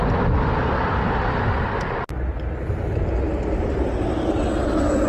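Steady hum of road traffic passing on a road overhead, with a faint engine tone building near the end and a brief dropout about two seconds in.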